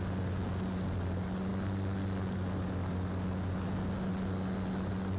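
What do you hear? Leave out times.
Quadcopter's electric motors and propellers buzzing steadily, loud and close as heard from the onboard camera, with a faint high whine above.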